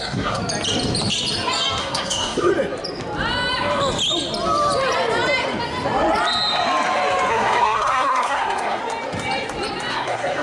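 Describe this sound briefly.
Basketball game sounds in an echoing gym: a ball dribbling on the hardwood court.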